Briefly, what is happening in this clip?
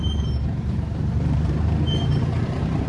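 Class 08 shunter's six-cylinder diesel engine running with part of its silencer removed.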